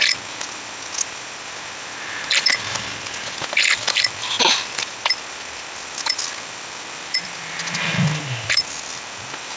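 Light, irregular clicks and taps of watercolor painting gear being handled, about nine in all, with a couple of soft brief swishes between them.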